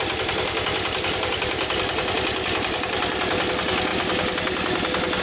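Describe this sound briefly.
Single-cylinder diesel engine of a Yanmar two-wheel hand tractor running steadily with a fast, even chugging.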